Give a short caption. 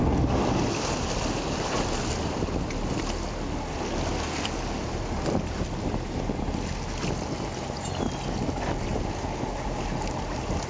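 Sportfishing boat's engine running steadily under water rushing and splashing alongside the hull as a hooked marlin thrashes at the surface, with wind buffeting the microphone.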